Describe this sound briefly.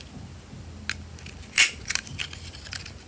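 Handheld plastic craft paper punches snapping shut as they cut small shapes from glitter paper.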